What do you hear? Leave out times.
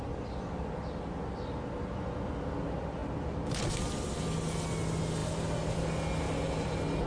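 Car engine running steadily.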